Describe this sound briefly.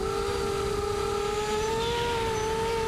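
Electric motors and propellers of a camera-carrying RC drone whining.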